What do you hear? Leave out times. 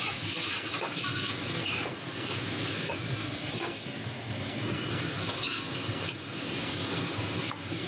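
Chopped okra frying in hot oil in a kadhai: a steady sizzle, with a spatula scraping and clattering against the pan as it is stirred.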